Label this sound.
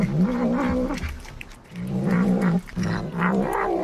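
cat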